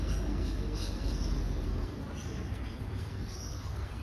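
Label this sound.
bird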